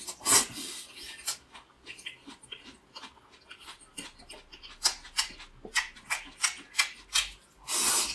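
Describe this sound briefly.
Close-up eating sounds: wet chewing, lip smacks and slurps of crisp cold shredded potato and rice, with a few louder slurps among rapid small mouth clicks.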